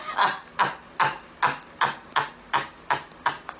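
Phone camera shutter clicking about ten times in an even run, roughly two and a half shots a second, as a series of thumbnail pictures is taken.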